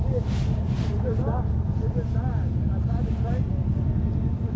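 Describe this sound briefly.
Side-by-side UTV engine idling steadily.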